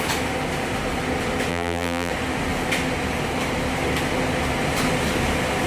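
Idling coach buses: a steady drone with a constant low hum.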